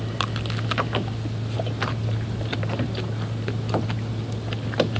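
A person chewing a mouthful of barley groat sausage, with faint scattered mouth clicks and smacks over a steady low hum.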